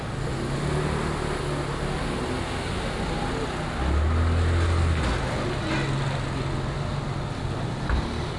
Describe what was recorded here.
Walking in a small alley, Traffic Sound